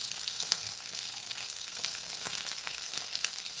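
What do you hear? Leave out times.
Daing (salted, sun-dried fish) sizzling and crackling in hot oil in a frying pan.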